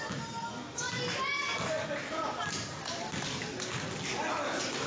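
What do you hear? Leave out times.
A basketball bouncing repeatedly on a gym floor as players dribble up the court, with spectators' voices shouting and calling out over it.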